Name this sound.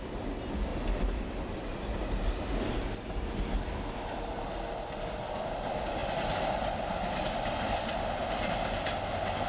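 freight train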